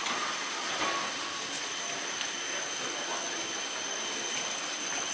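Steady railway station platform ambience: an even mechanical hiss with a thin, high-pitched whine running through it, and a few faint clicks.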